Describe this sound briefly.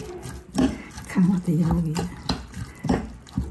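A metal spoon stirring and scraping through chopped shallots and herbs in a ceramic bowl.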